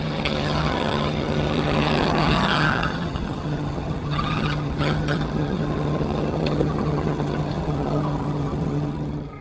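Losi 22S electric RC drag car running on the street: a steady rush of motor and tyre noise that swells about one and a half seconds in, with a few sharp ticks in the middle, and fades away near the end.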